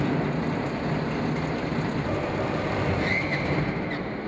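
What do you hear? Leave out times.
Steady workshop noise.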